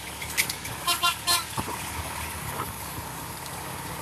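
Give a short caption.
Riding on a motorbike: its engine runs steadily under road and wind noise on the phone microphone, with passing traffic.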